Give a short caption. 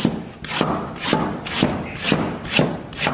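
Chinese cleaver slicing fresh ginger on a round wooden chopping block.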